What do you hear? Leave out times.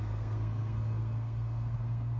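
Turbocharged Honda Civic engine heard from inside the cabin.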